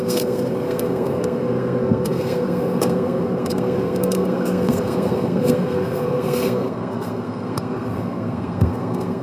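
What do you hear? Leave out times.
Scattered sharp clicks of plastic LEGO Technic pins and connectors being handled and pushed together, over a steady background hum.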